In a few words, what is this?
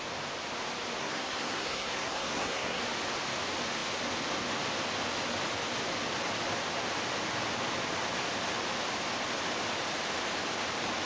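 ship's bow wave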